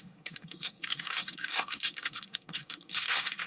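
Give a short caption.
A sharp knock.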